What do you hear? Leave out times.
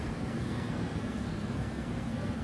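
Steady low rumble of street traffic, with motor vehicles running past.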